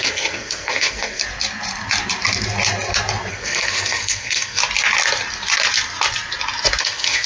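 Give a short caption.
Plastic snack wrapper crinkled and picked at by hand as it is worked open: a run of small irregular crackles and clicks.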